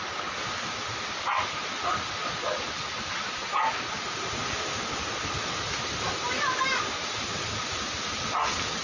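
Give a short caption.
Strong storm wind and rain making a steady rushing noise.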